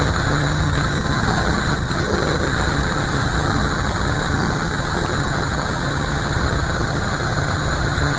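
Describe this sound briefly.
Heavy surf breaking and washing through white water over rocks: a loud, steady rush of noise with no let-up.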